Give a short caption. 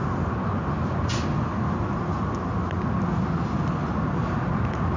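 Automatic car wash tunnel running: a steady rumble and hiss of the wash machinery and spraying water.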